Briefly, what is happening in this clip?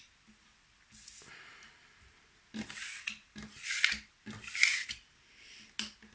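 Oracle cards being slid and repositioned by hand across a tabletop: about eight short, soft scraping swishes, spread unevenly.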